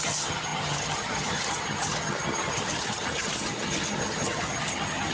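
A steady, distant machinery drone from a stone crusher working on the far side of the fields, with a few light clicks.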